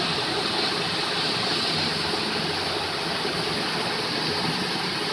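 Steady background hiss, even throughout, with no distinct knocks or clicks standing out.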